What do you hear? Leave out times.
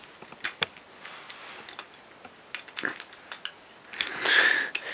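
Light scattered clicks and handling noise from a wooden toy train being handled.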